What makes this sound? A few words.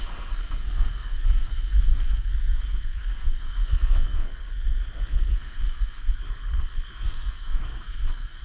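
skis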